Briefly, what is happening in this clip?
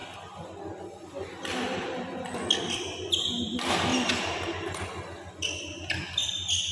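Badminton rally on an indoor mat court: sharp racket strikes on the shuttlecock and players' shoes squeaking on the court.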